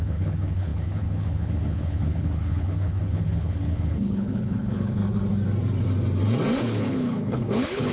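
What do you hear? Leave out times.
Straight-piped LS V8 with a 3-inch single exhaust, running loud at a steady idle.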